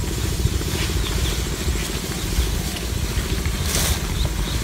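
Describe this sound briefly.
A small hoe blade digging and scraping into clay soil at a burrow hole.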